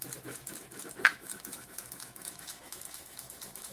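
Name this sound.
rubbing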